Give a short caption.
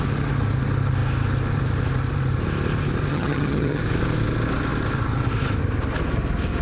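Big single-cylinder dual-sport motorcycle engine running under way on a dirt forest road, its pitch rising and falling with the throttle.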